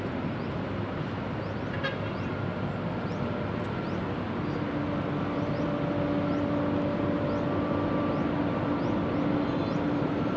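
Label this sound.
traffic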